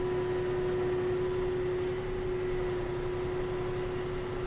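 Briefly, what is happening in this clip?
Crane truck's diesel engine running steadily at raised revs while the hydraulic boom lifts a heavy concrete septic tank.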